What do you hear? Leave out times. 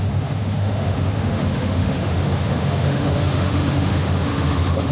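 Engines of a pack of dirt-track modified race cars running together: a loud, steady, low drone with no single car standing out.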